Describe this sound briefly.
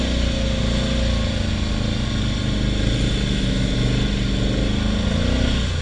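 ATV engine running as the quad rides along, its pitch rising and falling as the throttle opens and closes.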